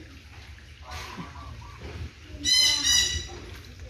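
A bird gives two loud, harsh squawks in quick succession near the end.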